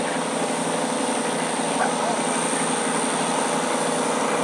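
Modified diesel garden pulling tractor running steadily under load as it drags the weight-transfer sled down the track, with a steady high whine above the engine.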